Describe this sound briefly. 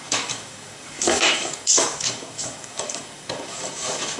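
Scattered small metallic clicks and scrapes as scissors press down the metal retaining clips on the back of a picture frame, with chicken wire clinking against the frame.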